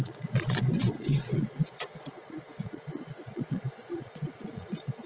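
Car engine and road noise heard from inside the cabin while driving, an uneven low rumble that is louder for the first two seconds and then drops. A few sharp clicks come in the first two seconds.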